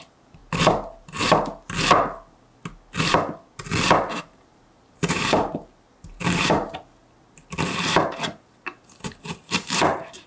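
Broad cleaver-style kitchen knife chopping a red onion on a cutting board: separate knife strokes, about one or two a second. A quicker run of lighter taps comes near the end.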